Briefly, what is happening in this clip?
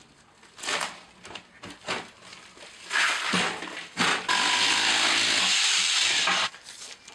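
Power chisel hammer driving a chisel bit into a concrete block to break it apart.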